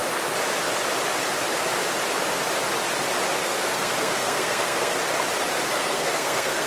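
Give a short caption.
A small waterfall, about 4 metres high, rushing steadily into a wide plunge pool with a plentiful flow.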